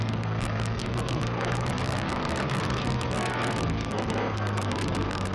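Lada Niva engine running hard at steady high revs while climbing through mud, with wind buffeting the microphone; the engine note steps up slightly about three and a half seconds in.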